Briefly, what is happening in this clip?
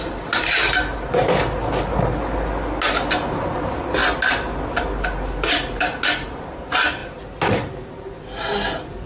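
A metal tool scraping and clinking against a terracotta floor tile as mortar is spread thickly onto it, in a dozen or so irregular sharp scrapes and knocks.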